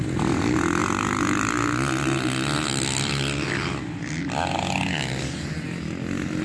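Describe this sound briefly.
Off-road racing dirt bike engines revving hard, their pitch climbing and dropping again and again as the riders work the throttle and shift gears. The sound breaks off sharply a few times.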